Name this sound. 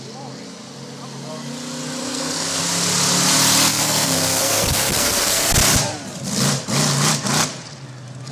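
race engine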